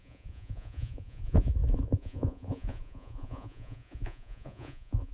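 Handling noise as a phone camera with a clip-on microphone is moved and set in place: irregular low bumps and knocks, the heaviest thump about one and a half seconds in, then scattered lighter knocks.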